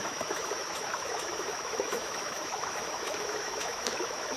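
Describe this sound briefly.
A stream running steadily.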